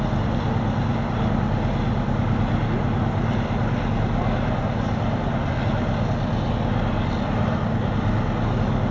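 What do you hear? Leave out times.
Fire truck engine running steadily, a constant low drone under a wash of outdoor noise, as it pumps water to the aerial ladder's stream.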